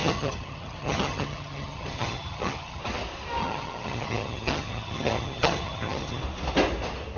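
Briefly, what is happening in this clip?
Indian Railways passenger coach running along the track, heard from its open doorway: a steady low rumble with the wheels clacking irregularly over rail joints and points.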